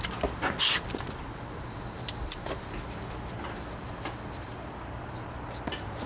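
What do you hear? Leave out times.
A dog pawing and mouthing a worn soccer ball on concrete: scattered scuffs, taps and scrapes of the ball and paws.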